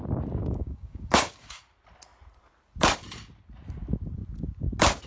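Semi-automatic pistol fired outdoors at steel targets: three loud shots about one and a half to two seconds apart, with a fainter crack just after the first. Wind rumbles on the microphone between the shots.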